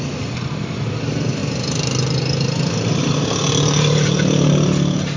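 Liquid squirted in a stream from a squeezed plastic bottle, hissing and splashing onto an engine's timing gears and running off, stopping shortly before the end. A steady low engine hum runs underneath.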